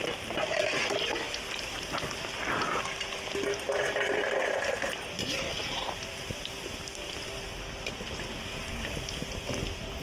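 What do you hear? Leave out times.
Onion pakodi deep-frying slowly in a kadai of hot oil over a low flame, a steady sizzle.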